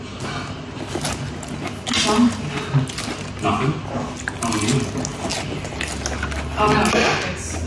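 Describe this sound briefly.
Close-miked eating sounds: a metal fork scraping and clinking in a ceramic bowl of salad as lettuce and cucumber are speared, with moist chewing.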